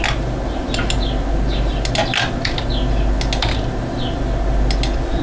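Scattered clicks of a computer mouse and keyboard: button presses, scroll-wheel turns and a key press, irregularly spaced, over a steady low hum.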